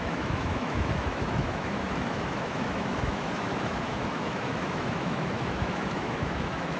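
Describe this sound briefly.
A fast, shallow mountain river flowing over stones: a steady, even rush of water.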